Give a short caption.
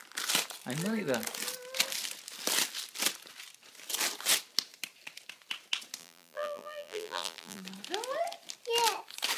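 Gift wrapping paper crinkling and tearing in a rapid run of crackles as presents are unwrapped.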